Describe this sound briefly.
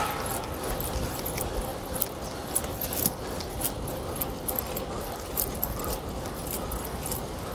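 Light, irregular metallic rattling and clicking over steady road and wind noise while riding a fixed-gear bicycle through city streets.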